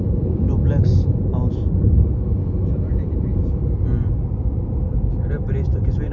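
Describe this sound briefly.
Road and engine noise heard inside a car's cabin while driving at highway speed: a steady low rumble.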